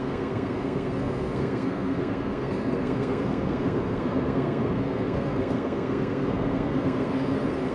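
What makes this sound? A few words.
car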